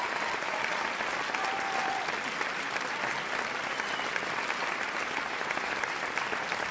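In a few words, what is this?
applause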